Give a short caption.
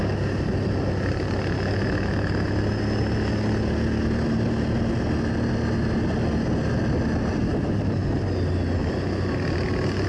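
Snowmobile engine running under way on a snow trail.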